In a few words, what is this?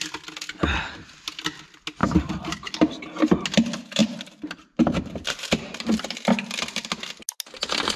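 breaking wood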